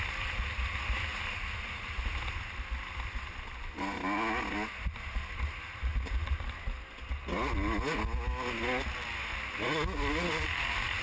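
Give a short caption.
Yamaha YZ125 two-stroke single-cylinder engine revving up and falling off again and again while the bike is ridden, with heavy wind rumble on the helmet-mounted microphone.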